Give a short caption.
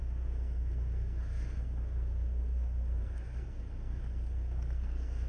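Steady low drone of a fishing boat's engine.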